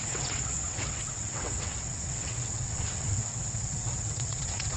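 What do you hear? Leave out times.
Footsteps brushing and crunching through tall grass, many small irregular steps, over a low wind rumble and a steady high-pitched drone.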